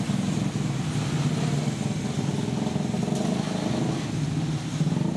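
Road traffic: cars and motorcycles running past at close range, with a steady engine hum throughout.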